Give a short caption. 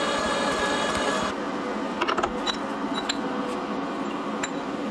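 Shop machinery running steadily, with scattered light metal clicks and taps.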